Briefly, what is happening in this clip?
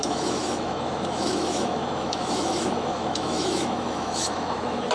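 Metal lathe running while a flat hand file is stroked against the spinning steel shift shaft of a Suzuki TS125, smoothing down the weld. Repeated rasping file strokes over the lathe's steady hum.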